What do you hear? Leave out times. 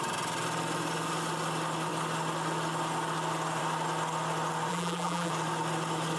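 Wood lathe running while hand-held turning tools cut into a spinning cherry post, giving a steady hiss of cutting over the motor hum. The pitch of the cut shifts a few times as the tool moves to a new spot.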